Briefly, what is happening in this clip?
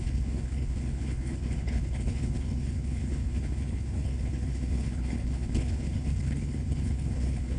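A Ford V8 fitted with Holley Sniper EFI, in a Factory Five Cobra roadster, idling steadily.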